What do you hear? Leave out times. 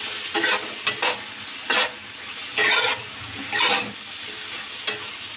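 Eggplant slices sizzling in oil in a honeycomb-textured wok, with a metal spatula scraping and clinking against the pan in quick, irregular strokes over a steady frying hiss.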